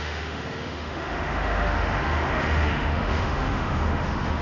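Old farm tractor going by on the road with a loaded low-loader trailer, its diesel engine rumbling; the noise grows louder about a second in as it passes.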